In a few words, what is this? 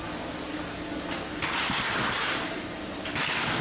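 compressed air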